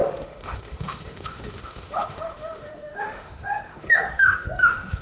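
Dogs yipping and barking in play, a series of short calls building to three loud, sharp yelps that fall in pitch in quick succession near the end.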